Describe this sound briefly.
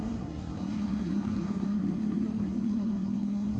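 Enduro dirt bike engine running hard and revving up and down as it rides a trail.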